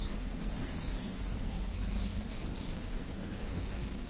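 Felt-tip marker drawn across a glossy print, making faint scratchy strokes in several short spurts over a low steady hum.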